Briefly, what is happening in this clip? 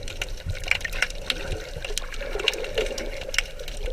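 Underwater sound heard through an action camera's waterproof housing: a muffled, steady wash of water with many small sharp clicks and crackles scattered throughout.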